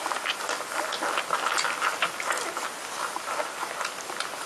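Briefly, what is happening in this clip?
Six-day-old husky puppies suckling at their mother: faint wet smacking and clicking from many small mouths.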